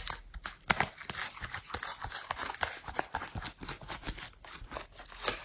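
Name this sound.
slime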